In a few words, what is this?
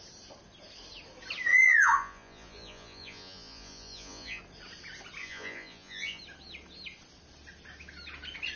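bird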